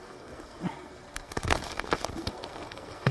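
Pliers and a struggling wrasse being handled while the lure is unhooked: a run of sharp clicks and knocks in the middle, the loudest near the end, over a steady wash of the sea.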